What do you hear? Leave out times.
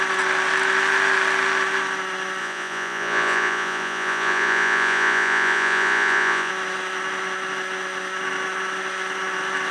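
Electric motor and pusher propeller of a Multiplex EasyStar RC plane running steadily in flight, a constant whine with many overtones, heard from a camera mounted on the plane over the rush of air. The sound swells and eases a few times as the plane flies.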